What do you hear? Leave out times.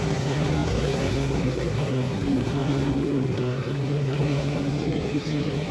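Several Reliant Robin three-wheeler banger cars racing round the oval, their engines revving together, with pitches that rise and fall as the cars go round.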